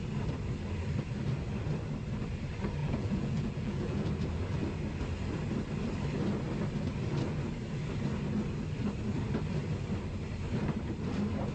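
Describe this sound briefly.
Diesel passenger train running along the track, heard from the driver's cab: a steady low engine and wheel rumble with the clickety-clack of the rails.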